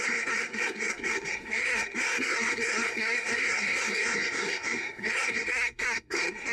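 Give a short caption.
A large flock of geese calling, many birds at once in dense, continuous overlapping honking.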